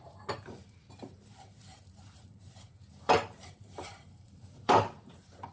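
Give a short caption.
Stainless steel bowl knocked and scraped as a hand mixes wheat flour and water into dough.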